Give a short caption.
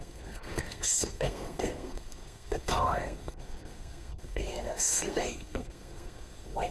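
A man whispering in soft phrases, with sharp hissing s-sounds a few times.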